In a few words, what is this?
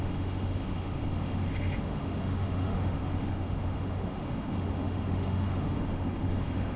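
mechanical hum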